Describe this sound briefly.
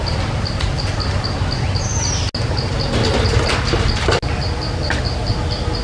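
An insect trill, a rapid even pulsing at one high pitch, keeps on steadily over a low rumble.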